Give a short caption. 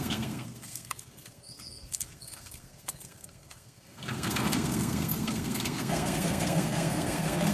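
Dump truck engine running at idle.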